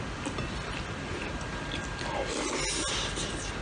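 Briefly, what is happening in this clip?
A person chewing and biting crispy bagnet (deep-fried pork belly) while eating with the hands.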